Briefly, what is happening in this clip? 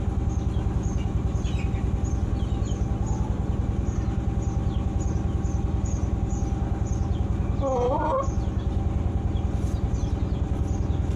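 Chickens clucking now and then.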